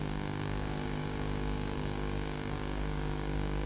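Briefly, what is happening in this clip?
Steady electrical hum with a hiss over it, no other sound standing out.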